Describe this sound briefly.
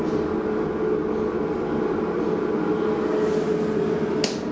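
DEVE hydraulic elevator car in motion, heard from inside the cab: a steady machine hum with a clear steady tone.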